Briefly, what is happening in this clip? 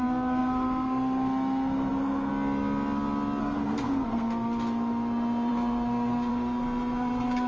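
Honda Cup race car's engine at high revs, heard from inside the cabin.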